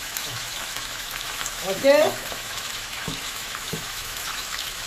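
Netholi (anchovies) deep-frying in hot oil in an iron kadai: a steady sizzle with small crackling pops, and a few sharper spits. A brief louder sound about two seconds in.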